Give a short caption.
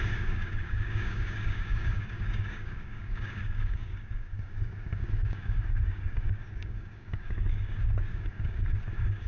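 Wind buffeting the microphone of a camera mounted on a fat bike ridden fast over rough grass and woodland track, with a continuous rushing and heavy low rumble from the ride.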